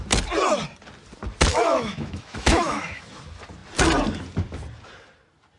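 Punches landing in a film fist fight: four heavy thuds about a second apart, each followed by a man's short groan falling in pitch. The blows stop and the sound fades away about four and a half seconds in.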